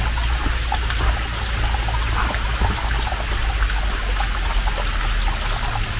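Mountain stream flowing: a steady rush of running water.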